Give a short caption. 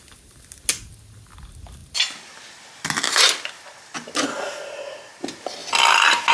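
Scattered metallic clinks, knocks and scrapes of metal pieces and tools being handled, with a few short rustling scrapes.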